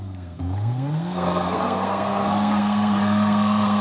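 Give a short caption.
BMW E36 3 Series sedan's engine revving hard as it drifts on gravel. The revs climb.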